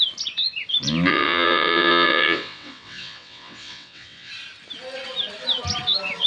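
A cow moos once, a long low call lasting about a second and a half, starting about a second in.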